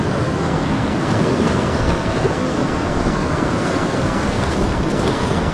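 Steady rush of water from river rapids, with one sharp knock right at the start.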